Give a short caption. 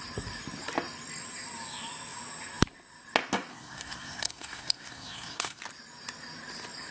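Clear plastic blister wrap around AAA batteries being peeled and crinkled by hand, giving irregular crackles and sharp clicks.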